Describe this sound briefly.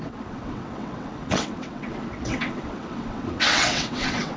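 A handful of sharp clicks and knocks, spaced out.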